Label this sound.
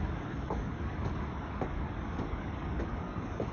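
footsteps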